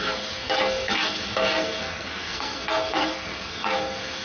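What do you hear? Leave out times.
Mussels sizzling in hot oil in a cast-iron sadj pan while a metal spoon stirs them.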